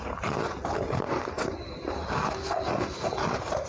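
Frosty ice being bitten and chewed close to a clip-on microphone: a quick, irregular run of crisp crunches.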